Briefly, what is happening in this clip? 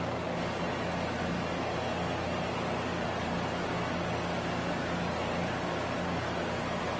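Steady roar of a hand-held gas torch playing its flame over bronze to heat it for a hot patina, with a steady low hum underneath.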